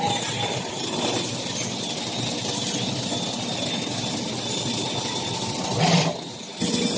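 Steady factory machinery noise, with a louder burst a little over five and a half seconds in, then a brief dip before the noise returns.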